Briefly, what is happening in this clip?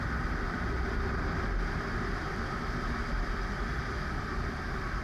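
Motorcycle riding through a short tunnel on a wet road: a steady mix of engine and tyre-on-wet-road noise heard from the rider's helmet.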